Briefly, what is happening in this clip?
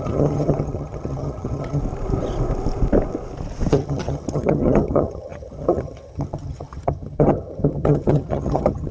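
Mountain bike rolling down a rocky dirt trail.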